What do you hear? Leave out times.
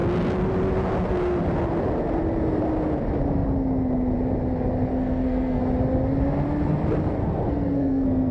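Motorcycle engine rising and falling in pitch with the throttle while riding, over wind rushing across the microphone.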